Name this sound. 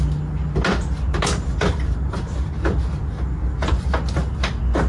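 plastic trim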